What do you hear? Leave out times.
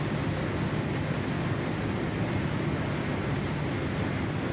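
Corrugated-board sheet stacker and its belt conveyors running, a steady, even machine noise with no breaks.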